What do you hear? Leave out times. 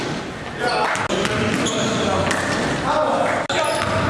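Basketball bouncing on a gym floor as players dribble during a game, with players' indistinct shouts and chatter echoing in a large gym.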